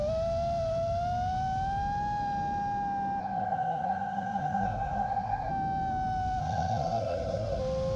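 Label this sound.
drone motors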